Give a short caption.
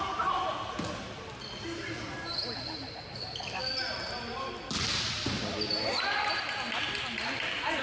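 Indoor volleyball play in an echoing sports hall.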